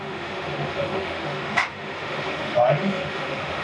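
A steady mechanical hum at the aircraft door, with a sharp click about two seconds in as the aisle wheelchair's shoulder straps are fastened.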